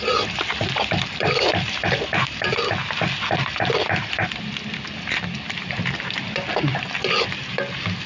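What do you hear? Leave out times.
Plastic-and-foil spice sachets crinkling and being torn open by hand, a dense run of irregular sharp crackles.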